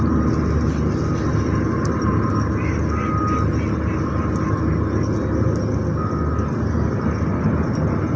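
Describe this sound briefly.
Steady outdoor background noise with faint scattered calls.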